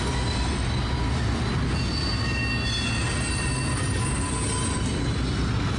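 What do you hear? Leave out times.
Double-stack intermodal container cars of a CSX freight train rolling past close by: a steady, loud rumble of steel wheels on rail, with brief high-pitched wheel squeals now and then as the train comes off the wye.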